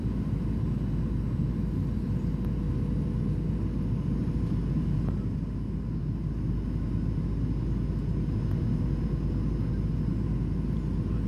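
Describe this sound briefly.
Boeing 737 cabin noise: the steady low roar of the jet engines and airflow, with a faint constant hum.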